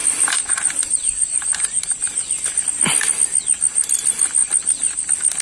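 A steady, rapidly pulsing high insect trill, like a cricket, runs throughout. Under it are soft crunching scrapes of hands kneading damp ground-rice carp bait in a plastic basin, with one sharper brief sound about two and a half seconds in.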